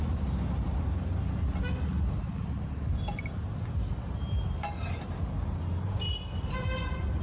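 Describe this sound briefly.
Road traffic with a steady low rumble, and a few short vehicle horn toots over it.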